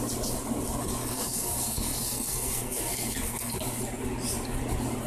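Blanket fabric rustling with small scattered clicks as a small dog shifts and burrows under it on a bed, over a steady low hum.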